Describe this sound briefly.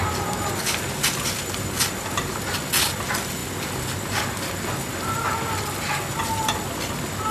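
Chopsticks clicking and scraping against a stainless steel pot as pumpkin chunks boiling in water are stirred: scattered light clicks.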